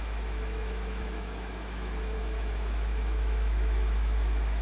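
Steady low rumble with a faint hum and hiss, a little louder in the second half; no distinct sound stands out.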